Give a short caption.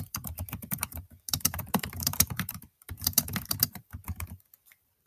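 Typing on a computer keyboard: runs of quick keystrokes broken by several short pauses.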